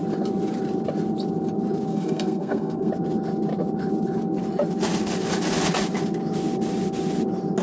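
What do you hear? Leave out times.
A steady low hum with a thin constant tone, over which a few light clicks and two brief rustling scrubs stand out, from a gloved hand wiping the base of a porcelain toilet with a cleaning cloth.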